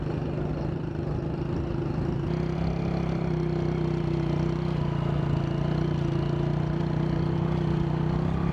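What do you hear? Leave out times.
Small motorcycle engine running steadily while riding.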